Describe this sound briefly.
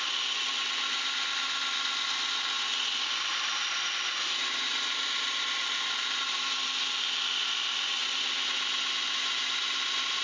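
2x72 belt grinder running with a slab of D2 tool steel held flat against the belt on the platen: a steady grinding hiss of steel on the abrasive belt, without a break. The belt is kept wet by a water-cooling feed.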